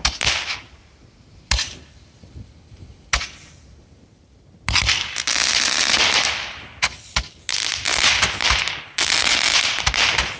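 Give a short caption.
Fireworks going off.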